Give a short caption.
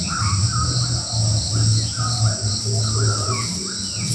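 Crickets and other insects chirring: a steady high drone with fast, evenly repeated chirps, and short calls coming again and again. A low rumble runs underneath.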